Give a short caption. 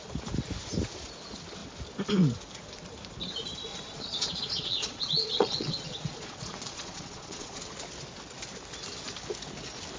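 Flock of Zwartbles sheep feeding at a trough.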